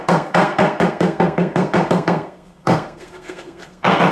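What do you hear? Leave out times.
Hand tool scraping over a wood veneer panel: one longer stroke.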